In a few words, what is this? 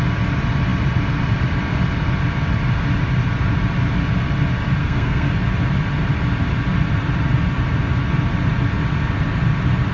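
ship horn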